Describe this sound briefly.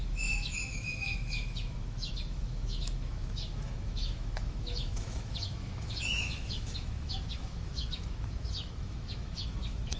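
Small birds chirping in many short, high notes.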